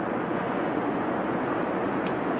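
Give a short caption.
Steady rushing roar of an Airbus A380 cabin in flight, with a few faint small ticks over it.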